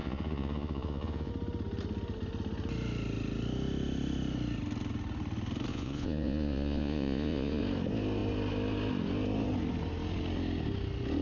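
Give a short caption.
KTM 350 four-stroke motocross bike engine revving up and down over and over as it is ridden round a dirt track, heard from a camera strapped to the rider's chest.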